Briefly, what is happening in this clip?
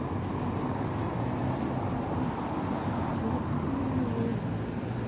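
Steady wind noise: gusting wind rushing through tall bare poplar trees and buffeting the camera microphone, an even rushing hiss with a low rumble beneath it.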